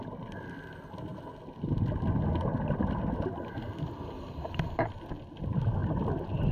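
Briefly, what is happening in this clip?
Scuba diver's regulator breathing heard underwater.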